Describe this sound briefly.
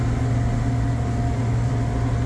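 Allis-Chalmers 190XT Series III tractor's turbocharged six-cylinder diesel engine running steadily while driving, heard from inside the cab, loud with a steady drone.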